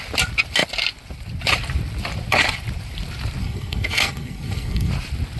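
Steel shovel blades stabbing and scraping into stony, gritty soil, about five sharp scrape-and-crunch strikes at uneven intervals, the sharpest about four seconds in.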